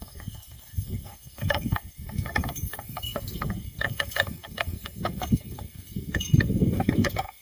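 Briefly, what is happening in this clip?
A cow grazing, tearing up and chewing dry grass.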